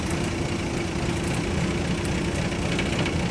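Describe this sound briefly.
Isuzu Cubic bus's V8 diesel engine heard from inside the cabin.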